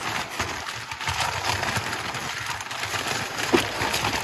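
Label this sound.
pouring fill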